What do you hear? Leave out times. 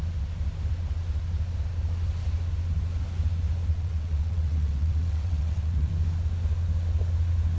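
Passenger ferry's engines droning steadily on the harbour crossing, a deep even hum under a light rush of wind and water.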